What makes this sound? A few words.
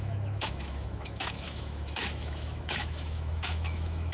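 knocks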